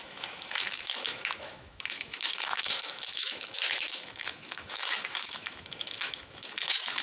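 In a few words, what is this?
foil wrapper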